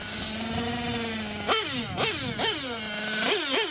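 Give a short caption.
Radio-controlled car's motor running hard, its high buzzing pitch sweeping up and down again and again as the car accelerates and slows.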